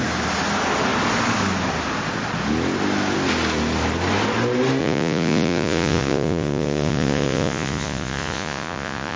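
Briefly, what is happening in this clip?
Classic cars driving slowly past.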